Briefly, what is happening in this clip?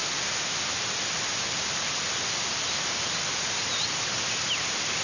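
Steady rush of a small waterfall pouring into a rock pool.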